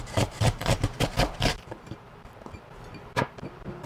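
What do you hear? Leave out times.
Chef's knife chopping on a plastic cutting board, slicing ginger, garlic cloves and green onions.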